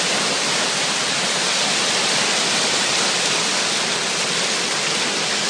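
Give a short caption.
Sea surf breaking and washing over rocks.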